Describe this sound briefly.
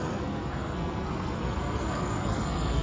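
Road traffic: cars, pickup trucks and motorcycles running through a busy intersection as a steady rumble of engines and tyres.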